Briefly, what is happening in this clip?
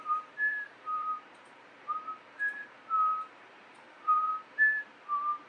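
A man whistling a casual tune.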